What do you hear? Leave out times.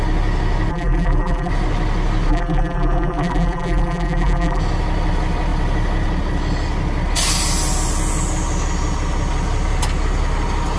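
A Sterling heavy truck's diesel engine idling steadily in neutral.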